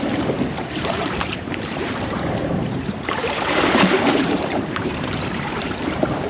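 Wind on the microphone and water lapping against the hull of a small rigid inflatable boat, with no engine running; the wash swells louder about three and a half seconds in.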